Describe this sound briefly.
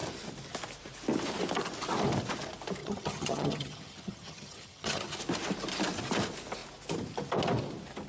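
Rustling of stiff paper wrapping and cardboard, with irregular knocks and thuds, as a cardboard box of packets is searched through by hand.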